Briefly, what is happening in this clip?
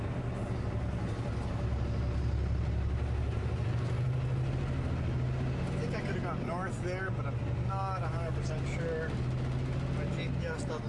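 Semi truck's diesel engine heard from inside the cab, a steady low drone under load that rises and falls in pitch and level several times as the truck pulls through a roundabout and gets back up to speed.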